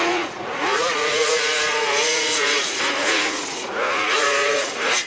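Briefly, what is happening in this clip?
Dirt bike engine revving hard under load on a steep hill climb, its pitch surging up, holding high and dropping back several times as the throttle is worked.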